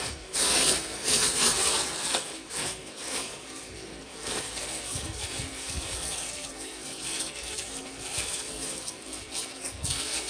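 Plastic packaging rustling and crinkling in irregular flurries as packaged goods are handled and sorted by hand, over a steady hiss.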